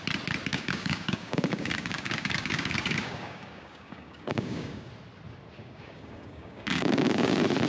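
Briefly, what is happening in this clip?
Aerial fireworks display firing.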